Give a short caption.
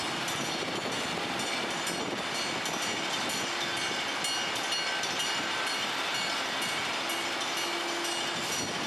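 Bascule bridge's steel leaves and lift machinery in operation: a steady loud rumble with a faint hum that comes and goes.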